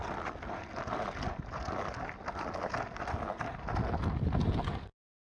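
Wind rumbling on the microphone, with scattered knocks and rolling noise, as a Mongoose Tread BMX bike is ridden along a concrete sidewalk. The sound cuts off suddenly about four and a half seconds in.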